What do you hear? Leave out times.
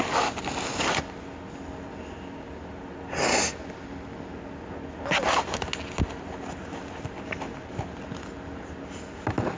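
Handling noises from a plastic baby doll and its clothes.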